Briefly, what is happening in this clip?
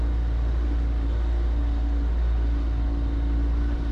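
A boat motor running steadily.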